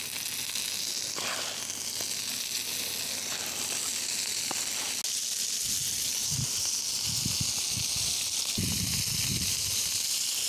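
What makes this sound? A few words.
frying fat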